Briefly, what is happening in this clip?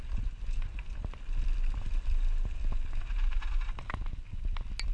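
Wind noise on the action camera's microphone during a mountain-bike descent on a rough dirt and grass trail.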